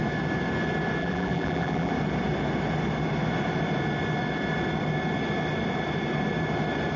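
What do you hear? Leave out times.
Cabin noise of a 2001 Eurocopter EC120 Colibri helicopter in cruise: its single Turbomeca Arrius 2F turboshaft engine and rotors give a loud, steady rushing drone with several steady high whines over it.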